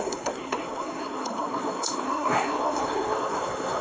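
Electric bike hub motor whining as the RadMini Step-Thru picks up speed, its pitch rising steadily and then levelling off. A few sharp ticks sound over it.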